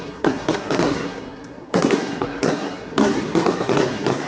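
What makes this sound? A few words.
fireworks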